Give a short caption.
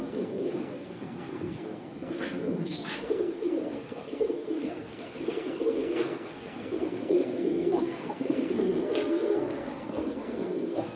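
A loft of fancy fantail pigeons cooing continuously, many low coos overlapping.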